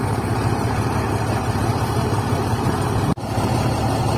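Diesel engine of a tandem-axle dump truck idling steadily, a low, even hum. The sound cuts out for an instant a little past three seconds in.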